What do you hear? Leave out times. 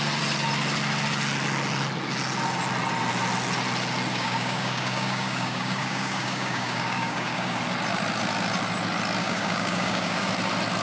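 Diesel engines of vintage Fiat tractors running steadily under load while pulling ploughs, with no break in the engine sound.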